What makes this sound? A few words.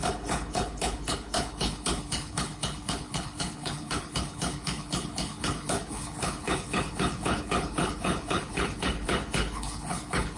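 power hammer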